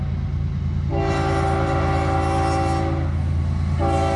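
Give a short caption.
Florida East Coast Railway freight locomotive sounding its multi-chime air horn in a series of blasts for a grade crossing, over the low rumble of the diesel engine and wheels on the rails. The last blast sags slightly in pitch as the locomotive passes. After it the train's cars keep rumbling by.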